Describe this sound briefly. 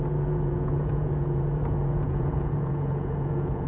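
Inside a moving city bus: the bus engine's steady hum over tyre and road noise.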